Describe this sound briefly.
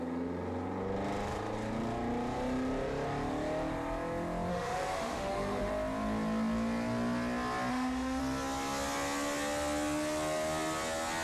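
Toyota 4A-GE 1.6-litre four-cylinder with 52 mm individual throttle bodies pulling at full throttle on a chassis dyno, revs climbing steadily through a power run to the top end.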